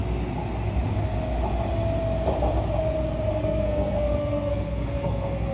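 An MTR A-Train electric multiple unit heard from inside the car as it slows along a station platform: a traction motor whine falls steadily in pitch over the low rumble of the running gear.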